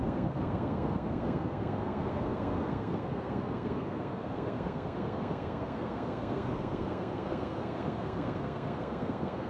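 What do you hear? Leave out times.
Steady rush of wind and road noise from a BMW E46 330ci cruising at speed, with no distinct engine note standing out.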